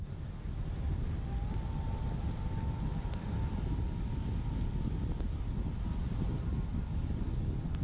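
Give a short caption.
Wind buffeting the microphone of a camera on a downhill mountain bike, together with the rumble of the bike rolling over rough, wet trail.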